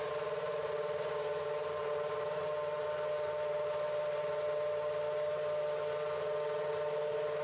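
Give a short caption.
Cosworth 2.4-litre V8 of a T127 Formula One car running at a steady fast idle while it warms up: a loud, even engine note with no revving.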